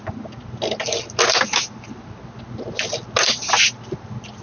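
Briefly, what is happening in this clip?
Paper being handled and shifted on a cutting mat: short rustling, scraping bursts with a few sharp clicks.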